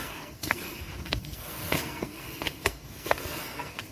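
Footsteps of someone walking up a stony dirt path, a short step sound roughly every two-thirds of a second, over faint rustling close to the microphone.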